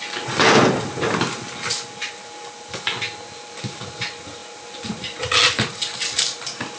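Kittens playing and pouncing at a curtain and scratching post. There is a loud thump about half a second in, then scattered light knocks, scratching and rustling.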